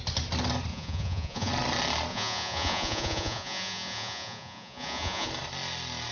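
Royal Enfield Bullet 350's single-cylinder engine revved hard from idle in three surges, the exhaust firing in rapid pulses, then easing back.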